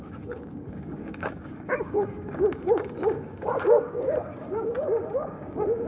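Dogs, puppies among them, whining and whimpering in short, repeated cries that rise and fall in pitch, starting about one and a half seconds in.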